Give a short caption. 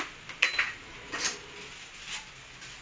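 Yonex BG65 Titanium badminton string being woven and pulled through the cross strings of a racket on a stringing machine: repeated quick swishing zips of string drawn through, and scattered sharp clicks and taps.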